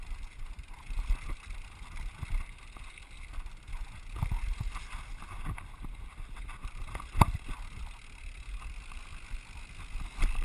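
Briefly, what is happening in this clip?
Scott Scale RC 29 hardtail mountain bike descending a rough dirt singletrack at speed: a steady rumble of tyres on dirt with wind buffeting the microphone, broken by many sharp knocks and rattles from the rigid rear end as it hits roots and rocks, a few of them much louder than the rest.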